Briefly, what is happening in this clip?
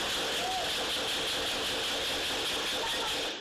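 A loud, distorted recording of a police shootout played back over a hall's speakers: a continuous noisy din with dense cracks and a few brief shouting voices.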